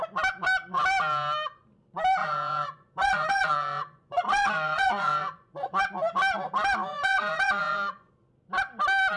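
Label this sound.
goose call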